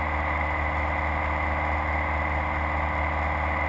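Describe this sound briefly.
Light aircraft's engine and propeller running steadily in level flight, a constant drone heard inside the cockpit.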